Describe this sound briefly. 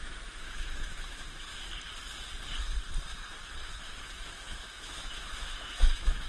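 Windsurf board sailing fast in about 16 knots of wind: water rushing and hissing along the board, with wind buffeting the microphone in a heavy low rumble.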